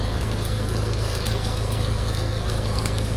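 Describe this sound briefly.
Steady rush of flowing water with a low steady hum beneath it and a few faint ticks.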